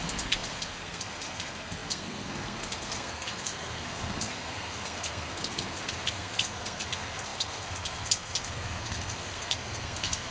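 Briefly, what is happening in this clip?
Steady heavy rain falling, an even wash of noise with many sharp taps of single drops landing close by, scattered irregularly throughout.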